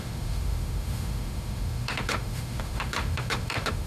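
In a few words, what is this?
clicks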